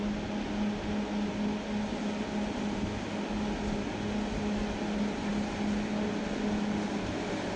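Wheel loader's diesel engine running at a constant pitch, a steady hum with one held tone, as the machine pushes snow with a V-plow.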